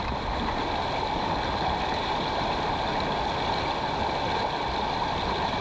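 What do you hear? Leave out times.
Loud, steady rush of a fast river rapid close to the microphone, the water churning around the wader's legs.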